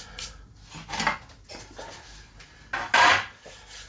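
Hands brushed and rubbed together to knock cake crumbs off the palms: a few short dry swishes, the loudest about three seconds in.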